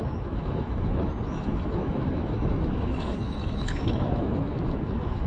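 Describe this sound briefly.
Steady low rumble of wind buffeting the microphone of a bicycle-mounted action camera while riding, mixed with road noise.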